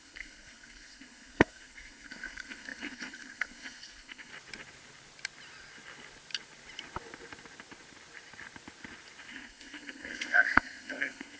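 A hooked snook being fought at the surface: faint water splashing, with a loud sharp knock about one and a half seconds in and another near the end from handling the rod and reel, over a steady high-pitched drone.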